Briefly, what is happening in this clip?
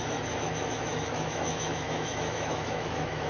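A grinding wheel grinding a spinning steel gearbox shaft held in a lathe chuck: a steady harsh hiss over the hum of the lathe and grinder motors.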